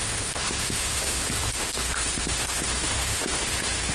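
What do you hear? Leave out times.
Steady rain: an even hiss with many separate drops striking close by at irregular intervals.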